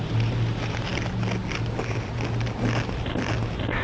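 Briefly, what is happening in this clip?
Crisp crunching and crackling of an onion being cut in half and its papery skin peeled off.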